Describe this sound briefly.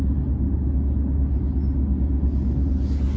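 Steady low rumble and drone of a Greater Anglia Class 755 bi-mode multiple unit running on its diesel power pack, heard inside the passenger saloon.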